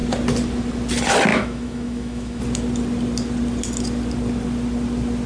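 Handling noise from black plastic GoPro camera mounts and their cardboard packaging: a few small clicks and one brief louder scuff about a second in, over a steady low hum.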